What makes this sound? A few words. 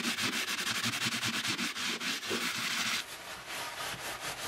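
scrubbing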